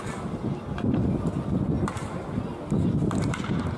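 Sharp cracks of baseball bats hitting balls during tee batting: one right at the start, one about two seconds in, and a quick run of three a little after three seconds in, over a loud low background rumble that comes and goes.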